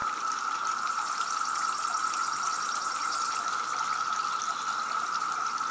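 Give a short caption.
Water splashing and trickling from a two-tier garden fountain into its basin, steady and unbroken.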